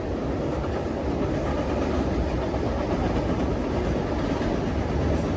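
Intermodal freight train's container cars rolling across a steel trestle bridge overhead: a steady low rumble of wheels on rail, growing slightly louder toward the end.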